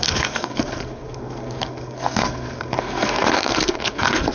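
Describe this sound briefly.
Foil trading-card pack wrappers being torn open and crumpled while a stack of cards is handled.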